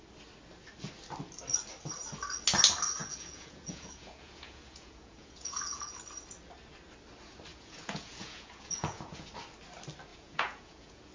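Weimaraner whining in high-pitched whimpers, in two spells of about a second each. Short knocks and thumps are scattered around the whines, and the loudest is a sharp click about two and a half seconds in.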